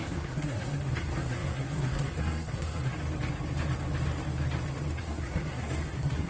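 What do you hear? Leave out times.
Portable concrete mixer's motor running steadily while its tilted drum turns, tipping wet concrete mix out into a pan, with a constant low hum.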